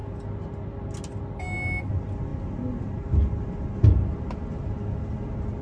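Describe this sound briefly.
Combine harvester running, heard from inside its cab.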